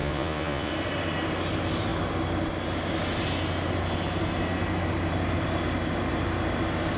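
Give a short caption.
Diesel engine of a track-maintenance motor car running steadily as it pushes a rake of chiki rail-carrying flat wagons along the track.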